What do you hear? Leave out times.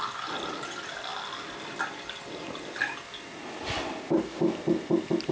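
Red wine poured from a glass bottle into a stemmed glass, splashing as the glass fills.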